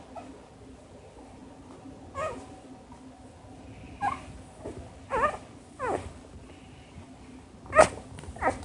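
Newborn Shiba Inu puppy squeaking while nursing: about seven short, high squeaks, each sliding down in pitch, spaced a second or two apart, the loudest about seven and a half seconds in.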